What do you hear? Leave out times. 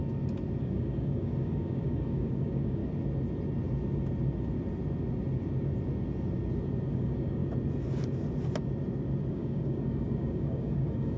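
Airliner cabin noise in flight: a steady rumble of engines and rushing air with a faint steady whine.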